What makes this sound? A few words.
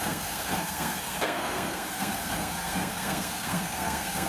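steam locomotive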